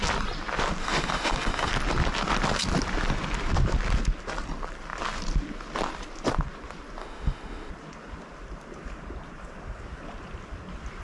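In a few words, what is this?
footsteps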